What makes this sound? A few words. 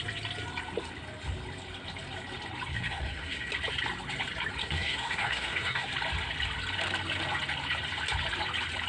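knife sharpening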